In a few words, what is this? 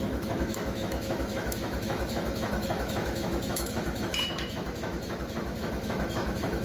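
forge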